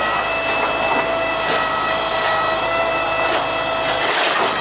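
Truck-mounted hydraulic crane running with a steady high whine while its scrap grapple crushes wooden pallets, the wood cracking and snapping several times.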